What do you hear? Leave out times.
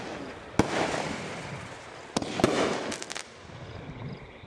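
Fireworks going off.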